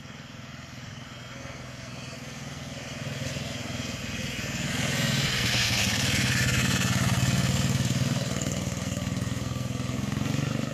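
Junak motorcycle's single-cylinder four-stroke engine running as the bike is ridden over cobblestones. It grows louder as the bike approaches, is loudest as it passes a little past the midpoint, fades as it rides away, and cuts off suddenly near the end.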